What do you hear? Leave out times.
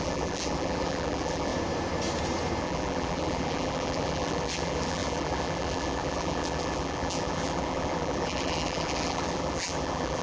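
Steady running noise of a Scania OmniLink city bus heard from inside the passenger cabin, with a faint steady whine over it. A few light clicks are scattered through it.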